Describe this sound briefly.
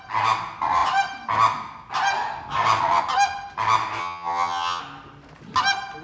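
Birds honking loudly and repeatedly.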